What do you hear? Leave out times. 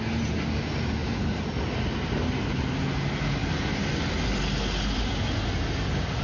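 Street traffic: a steady rumble of passing cars and vehicle engines.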